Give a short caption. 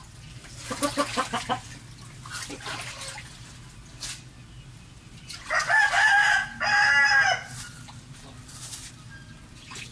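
Domestic fowl calling: a few pitched calls.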